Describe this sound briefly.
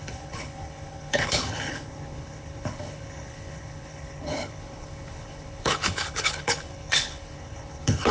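A metal spatula scraping and clinking against a metal kadhai as cooked egg is lifted out of hot water.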